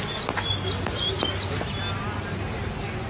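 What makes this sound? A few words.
knocks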